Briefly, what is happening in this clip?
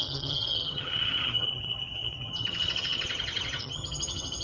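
Bird calls.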